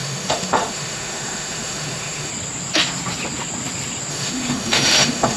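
Sharp knocks from oil palm fruit bunches being lifted on a spiked pole and tossed onto a small truck's bed. There are two quick knocks under half a second in, the loudest about two and a half seconds in, and a cluster near the end. A steady high insect drone runs underneath.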